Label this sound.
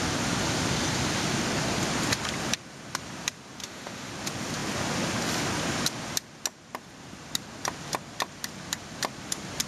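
machete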